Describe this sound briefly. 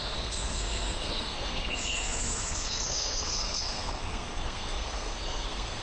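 Songbirds singing outdoors: many short, high chirps and down-slurred notes, overlapping in places, over faint steady background noise.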